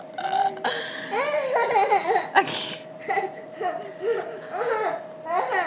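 A little girl laughing and making silly babbling noises in a string of short, high vocal bursts, with a faint steady tone underneath.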